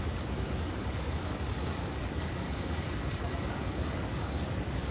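Ship's engine-room machinery running: a loud, steady drone with a deep hum underneath and a few faint steady whines above it.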